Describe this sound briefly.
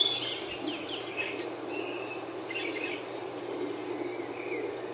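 Wild songbirds singing.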